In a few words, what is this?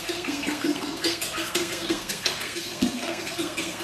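pouring water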